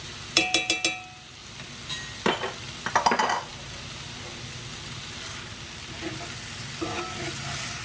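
Chicken drumsticks and onions sizzling in a cast iron skillet while being stirred and turned. About half a second in comes a quick run of ringing metallic clinks from the metal spoon against the pan, followed by scraping stirring strokes.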